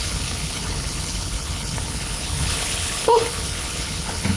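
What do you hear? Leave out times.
Chopped tomatoes sizzling in a hot oiled nonstick frying pan with spiced onions and garlic.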